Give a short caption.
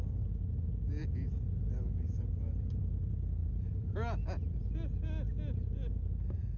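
Polaris RZR side-by-side engine idling with a steady low rumble, heard from the cab.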